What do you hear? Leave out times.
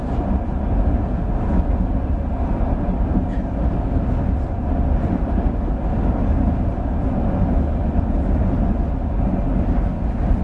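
Passenger train in motion, heard from inside the carriage: a steady noise of wheels on rails and coach movement.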